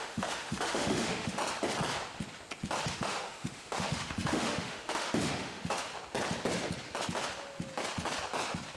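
Aerial fireworks bursting overhead: a fast, dense string of bangs and crackles, many overlapping, with hardly a pause.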